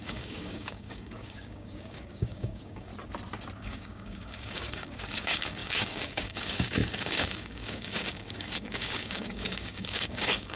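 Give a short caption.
Clear plastic wrapping crinkling and tearing as it is peeled off a canvas board.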